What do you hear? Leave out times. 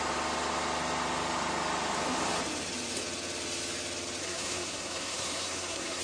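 Richpeace four-head CNC sewing machine running, its needles stitching at a fast even rhythm over the hum of the drive.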